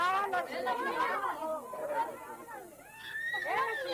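Several voices talking over one another: overlapping chatter with no clear single speaker.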